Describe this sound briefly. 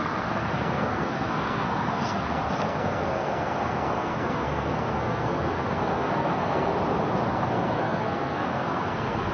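Steady road traffic noise from cars passing on the street, swelling and easing a few times as vehicles go by.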